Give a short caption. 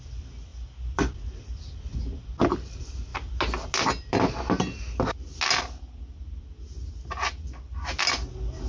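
Metal parts of an antique seed planter handled on a wooden workbench: irregular clinks, taps and short scrapes as a small steel plate is fitted against a riveted steel bracket.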